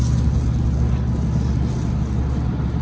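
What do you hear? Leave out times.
A steady low mechanical drone, unchanging in pitch.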